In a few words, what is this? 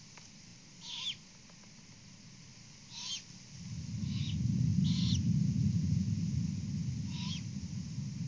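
owl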